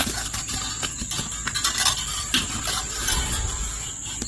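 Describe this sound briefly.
A handheld power tool runs steadily with a whine that rises slightly in pitch.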